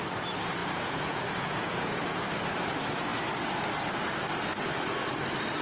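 Dense, slow-moving street traffic close by: a steady din of many small motor scooters, cars and bajaj auto-rickshaws running as they cross the railway tracks.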